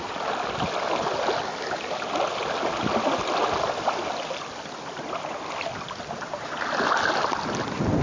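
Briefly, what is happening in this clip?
Water washing and splashing along the hull of a sail-driven kayak, with wind buffeting the microphone.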